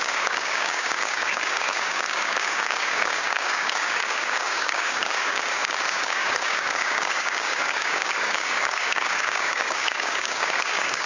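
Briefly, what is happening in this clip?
Audience applauding steadily, many hands clapping at an even level.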